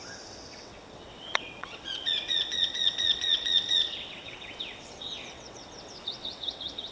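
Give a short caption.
Eurasian wryneck singing.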